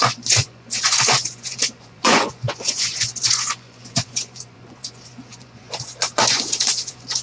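Foil trading-card pack wrappers crinkling and tearing as packs are ripped open and the cards handled, in quick irregular bursts.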